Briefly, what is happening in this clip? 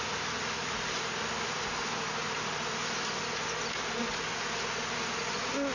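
Swarm of honeybees buzzing steadily in the air around an opened hive.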